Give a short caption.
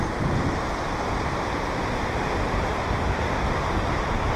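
Steady rushing noise of a fast-flowing mountain stream.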